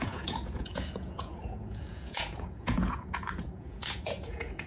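Eating and table-handling sounds during a seafood meal: a handful of sharp clicks and taps, mostly in the second half, over faint room noise.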